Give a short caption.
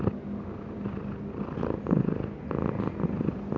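An elderly long-haired ginger cat purring close up, a continuous rhythmic rumble that rises and falls with its breathing.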